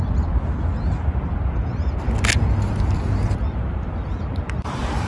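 Camera shutter clicking once, about halfway through, over a steady low rumble of wind on the microphone. A few faint short high chirps come in the first two seconds.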